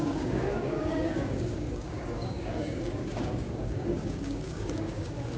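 Rapid plastic clicking of a 7x7 speed cube's layers being turned during a solve, over background voices.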